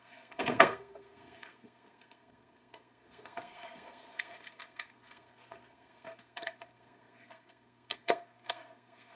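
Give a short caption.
Small metal hardware clinking and clicking as a nut and washer go onto a lamp socket's threaded stem through a wooden board, with the board knocked and handled.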